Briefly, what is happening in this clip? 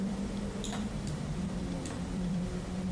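Computer mouse clicking: a handful of short, sharp clicks at uneven intervals over a low steady hum.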